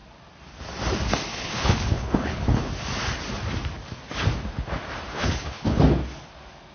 Sound effects > Human sounds and actions
undress hoodie drop
taking of a hoodie/sweeater and dropping it on the floor
takeoff, clothes, sweater